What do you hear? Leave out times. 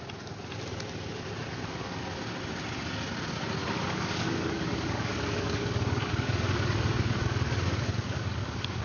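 A motor vehicle's engine running.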